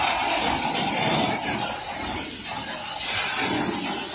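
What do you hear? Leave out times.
Puffing Billy narrow-gauge steam train's wooden carriages rolling slowly past.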